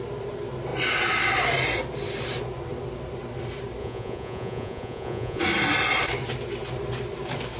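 A man breathing out hard twice while flexing, once about half a second in and once, louder and shorter, around five and a half seconds in, over a steady low hum.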